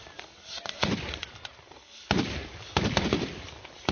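Firecrackers going off in a string of sharp bangs, about four loud ones roughly a second apart with smaller pops between.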